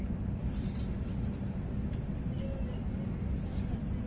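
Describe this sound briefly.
Sydney suburban electric train running, heard from inside the carriage: a steady low rumble of wheels on track with a faint steady hum and scattered clicks and rattles.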